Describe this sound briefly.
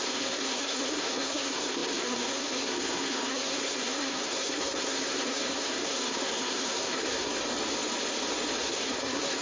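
Gas-heated cotton candy machine running steadily while it warms up before production, its spinner head and burner flame lit, making a loud, even, unchanging noise.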